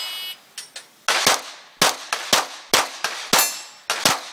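A shot timer's start beep, then a rapid string of about eight 9mm shots from a Glock 19 pistol, fired in quick pairs and singles, each with a short echo.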